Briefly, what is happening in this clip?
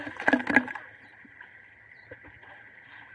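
UDIRC UDI005 brushless RC speed boat running on the sea.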